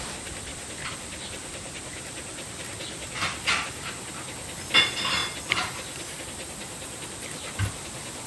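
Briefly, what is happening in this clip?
Rough collie panting.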